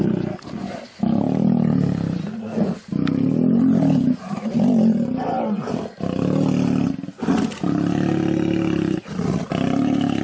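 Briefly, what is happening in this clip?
Male lions roaring in a fight.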